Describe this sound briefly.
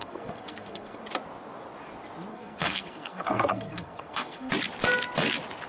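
Air-rifle shooting sounds: sharp metallic clicks and clacks in irregular clusters, about ten in all, the loudest few with a brief ringing note.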